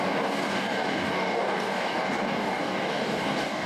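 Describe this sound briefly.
Steady running noise heard inside a Sanyo Electric Railway 5000 series train car at speed: wheels rumbling on the rails, with occasional sharp clicks.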